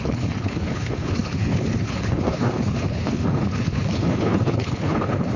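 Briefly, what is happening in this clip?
Motorcycle riding along a rough, potholed gravel road: its engine runs steadily under a dense, unbroken rumble of road and wind noise.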